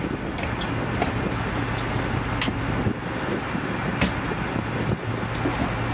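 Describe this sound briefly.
Sport-fishing boat's engine running steadily with a low hum, under wind buffeting the microphone, and a few sharp clicks or knocks scattered through it.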